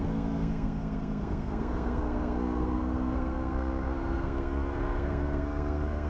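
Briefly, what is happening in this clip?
Yamaha YZF-R25's 249 cc parallel-twin engine running under the rider.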